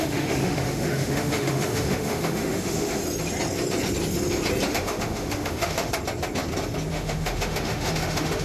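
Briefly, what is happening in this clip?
Mine-train cars rolling through rock tunnels with a steady rumble.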